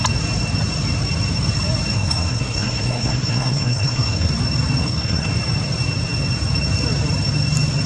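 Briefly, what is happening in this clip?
Steady background noise: a constant low rumble with a thin, unchanging high-pitched whine over it and a few faint clicks.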